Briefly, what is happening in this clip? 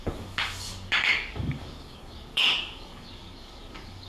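A few sharp clicks and knocks.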